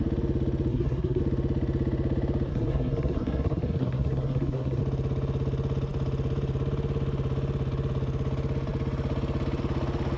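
KTM 450 EXC single-cylinder four-stroke dirt bike engine idling at a standstill, running steadily with a fast, even beat.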